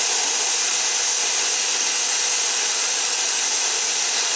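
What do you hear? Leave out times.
Longevity ForceCut 62i plasma cutter cutting through 1-inch steel plate.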